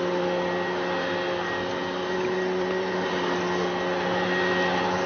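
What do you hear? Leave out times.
Upright vacuum cleaner running on carpet: a steady motor hum and whine over a rush of air, growing slowly louder.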